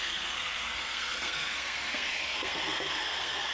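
Aero acetylene soldering torch burning with a steady hiss whose pitch sinks and then rises again as the gas valve on the back of the handle is turned, tuning the flame toward a clean blue burn.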